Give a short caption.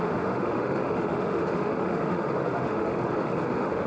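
Steady engine and tyre noise heard inside the cab of a vehicle cruising at highway speed, with no change in pitch or level.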